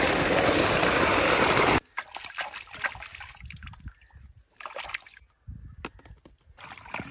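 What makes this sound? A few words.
gushing water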